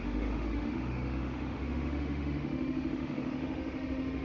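Diesel engine of a Ladju intercity coach running steadily as it pulls away, with a deep low rumble that drops out about halfway through. The hiss of heavy rain runs underneath.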